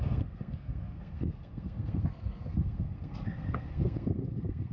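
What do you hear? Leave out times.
Wind buffeting an outdoor microphone: a continuous, uneven low rumble that rises and falls.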